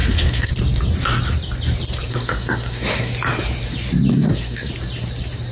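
Two dachshunds play-wrestling on a blanket-covered couch: scuffling and rustling with small snorts and grunts, and a short, louder low sound just after three and a half seconds in.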